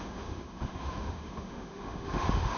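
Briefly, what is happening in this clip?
Skis carving and scraping on a groomed piste.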